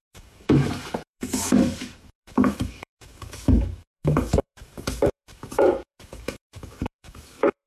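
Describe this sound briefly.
Books being set down and stacked on a shelf.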